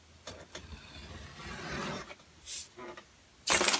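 X-Acto craft knife drawn along a steel ruler, slicing through a sheet of printer paper with a scratchy rasp that builds over the first two seconds. Near the end comes a louder, brief rustle of paper as the trimmed strip is pulled away.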